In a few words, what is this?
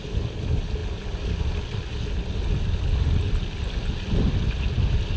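wind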